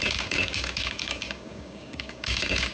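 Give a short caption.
Fast typing on mechanical keyboards, a dense clatter of keystrokes.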